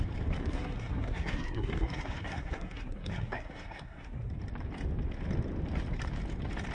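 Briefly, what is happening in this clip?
Wind buffeting a helmet-mounted camera's microphone while a mountain bike's tyres run fast over a dirt trail. There are frequent clicks and knocks from the bike over bumps.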